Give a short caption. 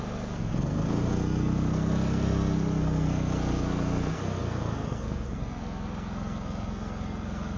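Westinghouse inverter generator running steadily.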